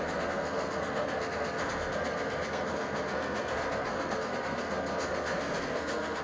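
Diesel freight locomotives idling while standing, a steady engine rumble with a fast, even throb. The crew is probably charging the cars' air brakes at this point.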